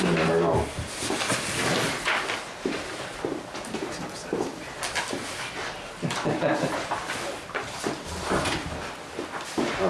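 Sheets of paper rustling and being shuffled as reports are handed out and leafed through, with scattered light knocks and some low murmured speech. Clear speech starts again near the end.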